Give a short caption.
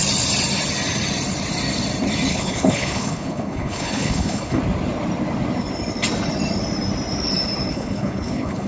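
Eastern Railway EMU local train passing at speed.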